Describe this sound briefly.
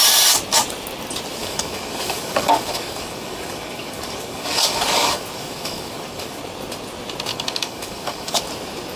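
Cordless drill/driver running into a particleboard shelf.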